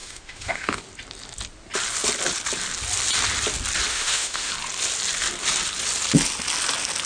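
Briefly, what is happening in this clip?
Minced pork and shrimp filling stirred with a silicone spatula in a glass bowl, with a few light taps.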